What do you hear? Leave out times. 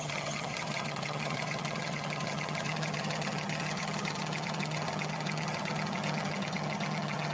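3D-printed Pelton turbine spinning under water jets and driving a small motor used as a generator under resistive-heater load: a steady hum with a fast whir, over the hiss and splash of the water.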